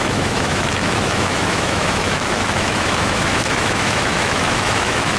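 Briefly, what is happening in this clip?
Heavy rain falling steadily in a dense, even downpour.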